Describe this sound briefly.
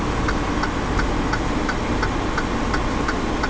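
Tow truck's engine running steadily, heard from inside the cab as the truck rolls slowly.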